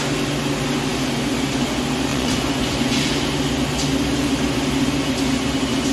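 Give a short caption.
Hankook PROTEC-9NC heavy CNC lathe running a turning cut on a steel shaft: a steady machine hum with scattered small ticks.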